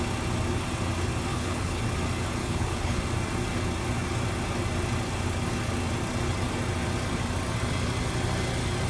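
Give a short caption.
RAS 74.25 CNC sheet-metal folding machine running idle, giving a steady low mechanical hum that holds level throughout with no strokes or bangs.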